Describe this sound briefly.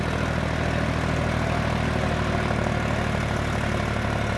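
Sonalika DI 60 RX tractor's diesel engine running hard and steady under load while its rear wheels spin in loose sand and it struggles to climb.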